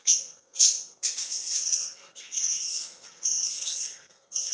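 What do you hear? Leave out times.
Budgerigars chirping and squawking in rapid, raspy, high-pitched runs.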